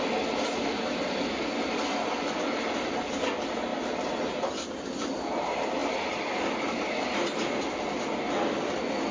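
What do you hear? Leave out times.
Ship-to-shore container crane's hoist machinery running steadily as the spreader is lowered into and raised from a ship's hold: a continuous rattling mechanical clatter.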